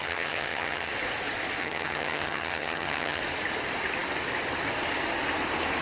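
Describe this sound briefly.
Shallow river running over a stony bed.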